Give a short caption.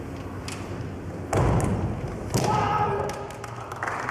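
Kendo bout.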